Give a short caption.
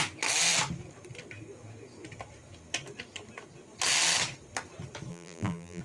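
Cordless drill/screwdriver run in three short bursts, each spinning up briefly.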